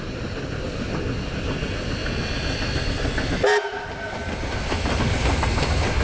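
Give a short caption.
New Zealand Railways JA-class steam locomotive JA1275 passing with its train, a loud steady rumble.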